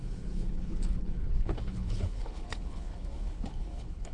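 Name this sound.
siren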